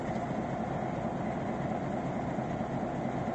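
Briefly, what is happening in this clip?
Diesel switcher locomotive B&O 8408's engine running steadily at close range.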